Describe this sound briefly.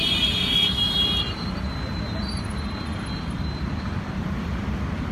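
Dense road traffic at a busy junction: a steady rumble of car, auto-rickshaw and motorcycle engines and tyres.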